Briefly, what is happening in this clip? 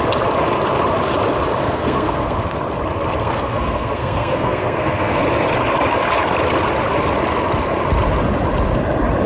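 Sea waves washing onto a beach.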